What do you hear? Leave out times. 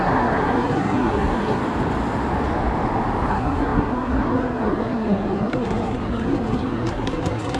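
Street and traffic noise heard from a moving bicycle: a steady low rumble.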